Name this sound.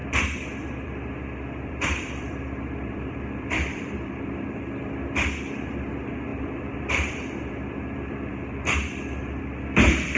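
barbell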